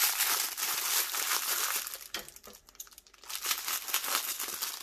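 Thin clear plastic bags crinkling as they are handled, with a dense run of small crackles that eases off for about a second midway and then starts again.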